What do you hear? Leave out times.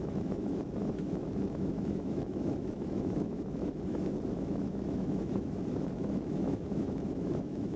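Steady low rumble of a Boeing 757's twin jet engines and airflow, heard from inside the passenger cabin as the airliner taxis on the ground. The sound holds even throughout, with no spool-up.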